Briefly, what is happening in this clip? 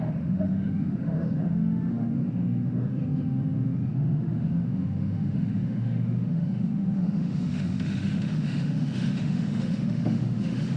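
A steady low hum throughout.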